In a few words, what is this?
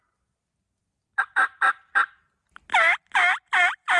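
turkey call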